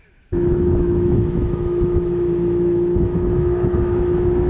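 Boat's outboard motor running steadily at speed: a steady hum over a rough low rumble. It cuts in suddenly about half a second in.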